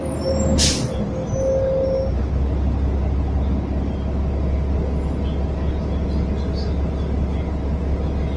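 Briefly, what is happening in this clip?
Engine rumble and road noise of a moving vehicle heard from inside it, with city traffic around.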